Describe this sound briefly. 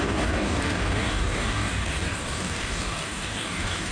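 Tempering of mustard seeds, chana dal, curry leaves, dried red chillies, lemon juice, turmeric and salt sizzling in hot oil in an aluminium kadai.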